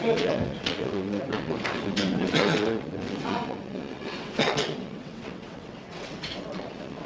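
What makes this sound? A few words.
conversation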